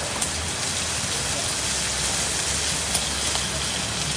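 Food sizzling on a hot griddle: a steady hiss, with a sharp click right at the start and a fainter one about three seconds in.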